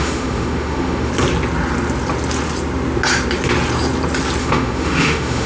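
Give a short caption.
A utensil stirring and tossing sauce-coated spaghetti in a pot.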